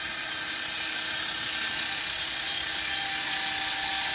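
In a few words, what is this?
circular saw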